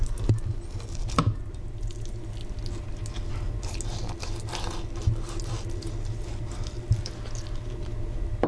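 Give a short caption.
Kitchen knife shaving the belly bones off a chub mackerel fillet on a cutting board.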